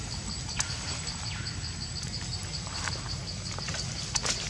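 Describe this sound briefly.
Outdoor ambience dominated by insects chirring in a steady, fast, even pulse.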